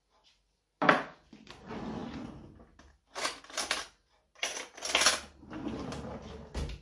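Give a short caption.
Kitchen clatter.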